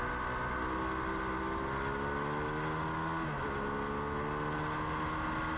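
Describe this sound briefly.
Ducati Panigale 899's 90-degree V-twin engine running hard on track. The pitch climbs and breaks at each gear change.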